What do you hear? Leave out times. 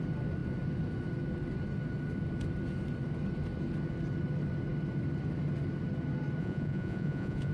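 Boeing 737 jet engines at low taxi power, heard from inside the cabin: a steady low rumble with a thin, constant high whine over it.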